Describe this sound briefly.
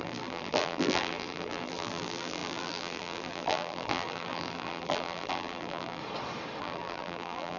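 Blue sleeper-train passenger coaches rolling slowly out of the station: a steady rumble, with wheels clacking over the rail joints, mostly in quick pairs as each car's bogie passes.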